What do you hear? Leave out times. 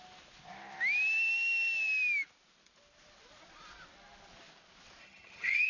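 A shepherd whistling to his flock.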